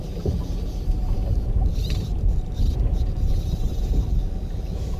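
Low, uneven rumble of wind and water noise around a small open boat on the sea.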